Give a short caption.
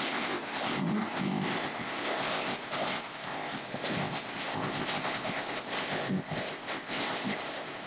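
Crumpled brown kraft packing paper crinkling and rustling as two dogs dig, nose and tug through a pile of it: continuous uneven scuffling with many short crackles.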